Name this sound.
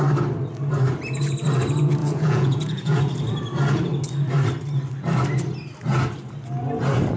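lion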